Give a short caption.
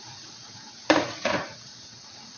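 A bowl knocked several times against the rim of a saucepan as the last of the dried trim is shaken out.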